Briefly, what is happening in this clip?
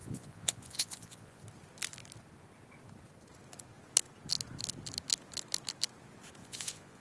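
Antler pressure flaker working the edge of an agatized coral Clovis point: small flakes snap off with sharp, high clicks that come in irregular bursts, a dozen or more in all.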